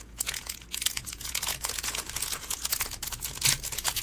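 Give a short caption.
Foil wrapper of a Magic: The Gathering booster pack crinkling and tearing as it is opened by hand, a dense run of rapid small crackles.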